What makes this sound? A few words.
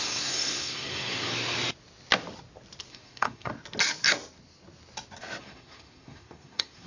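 table saw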